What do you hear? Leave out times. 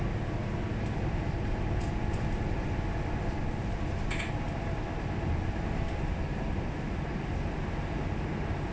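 Interior ride sound of a 2009 Mercedes-Benz O530 Citaro Facelift city bus: a steady engine drone and road rumble heard from inside the cabin, with a few light clicks or rattles.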